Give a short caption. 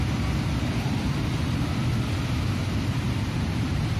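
Steady road traffic: cars driving past on the street, engine and tyre noise.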